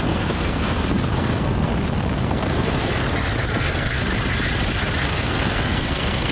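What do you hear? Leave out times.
Onboard rental go-kart engine running at racing speed with wind on the microphone.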